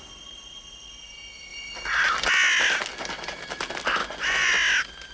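Crows cawing: two harsh calls, the first and louder about two seconds in, the second about a second and a half later.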